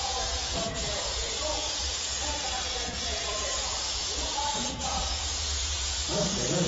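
Gravity-feed paint spray gun hissing steadily as it sprays clear coat onto a car body, with brief breaks about every two seconds.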